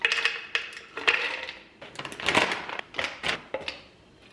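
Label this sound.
blender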